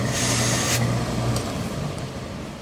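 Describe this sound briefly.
Tailor's hose-fed steam iron in use on suit fabric.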